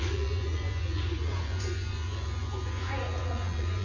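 Electric hair trimmer running with a steady low buzz while trimming the hair at the back of the neck.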